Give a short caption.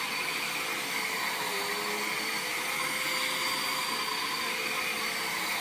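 Upright vacuum cleaner running steadily on carpet.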